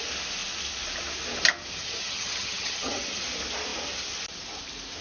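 A hand squeezing and kneading grated coconut in water in a steel bowl to press out coconut milk: a steady wet squelching and swishing. A single sharp click about one and a half seconds in is the loudest sound. The hiss thins out near the end.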